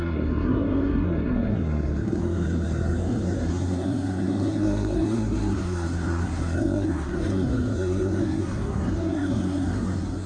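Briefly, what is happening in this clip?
2006 Honda CRF250R four-stroke single-cylinder dirt bike engine being ridden, its pitch rising and falling again and again as the throttle opens and closes.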